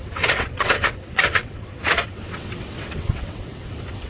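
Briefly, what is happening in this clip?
Metal tools and hardware on a lineman's tool belt jangling and clinking in irregular clusters, with knocks against an extension ladder as he moves on it. Underneath is a steady low rumble of wind on the microphone.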